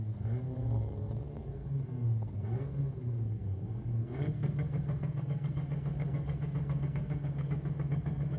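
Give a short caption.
Car engine revving at a drag-strip start line.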